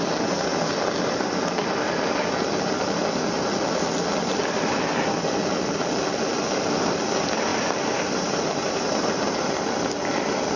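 Gas blowtorch flame burning with a steady, even hiss while heating a steel bolt hot enough to melt beeswax onto it.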